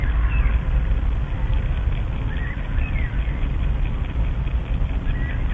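A songbird singing short warbled phrases, three times, over a steady low rumble.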